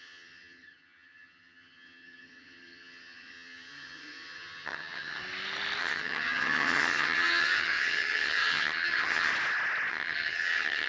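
2004 Kawasaki ZX-6R's 636 cc inline-four engine accelerating hard through the gears: its pitch climbs in long pulls, with a shift about four and a half seconds in and another about eight and a half seconds in, and wind noise builds to a loud rush as speed rises.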